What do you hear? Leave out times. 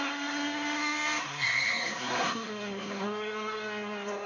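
Rally car engine running at high revs through a bend.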